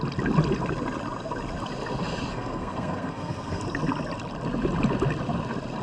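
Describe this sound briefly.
Scuba regulator breathing heard underwater.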